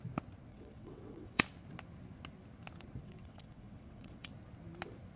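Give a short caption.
Wood campfire of split logs crackling, with irregular sharp pops over a low steady hiss.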